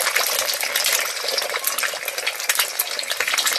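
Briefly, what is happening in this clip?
Eggs sizzling as they fry in hot oil in a metal kadai, with sharp clicks of a steel spoon and spatula against the pan as the eggs are cracked in and scrambled.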